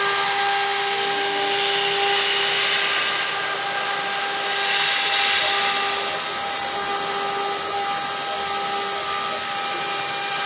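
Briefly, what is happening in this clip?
OMNI CNC router spindle running at high speed, a steady high whine over a hiss, as its small bit cuts through paperboard.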